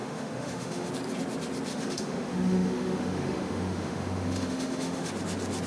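Cleaning putty being pressed and rubbed over the keys of an Apple keyboard, a soft scuffing with runs of faint quick clicks from the keys. There is one sharper click about two seconds in.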